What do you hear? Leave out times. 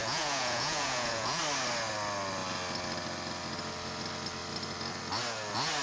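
Two-stroke petrol engine of an FG 4WD large-scale RC buggy, idling while the car stands still. It is revved in short throttle blips several times.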